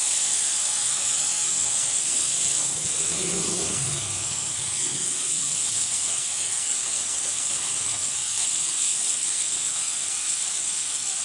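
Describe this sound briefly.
Compressed-air paint spray gun spraying paint onto a motorcycle alloy wheel rim.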